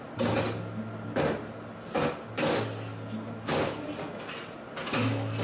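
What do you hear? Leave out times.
Plastic toy cars and toys being dropped and put into hard plastic storage bins: a run of clattering knocks, about nine of them at uneven intervals.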